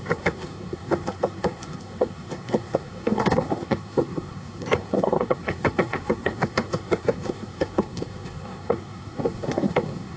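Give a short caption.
Kitchen knife chopping a tomato on a cutting board: runs of rapid knife taps on the board, with sparser single taps between them.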